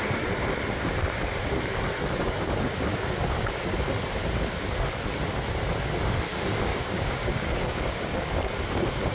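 Sea surf breaking and washing ashore, a steady rushing noise, with wind rumbling on the microphone.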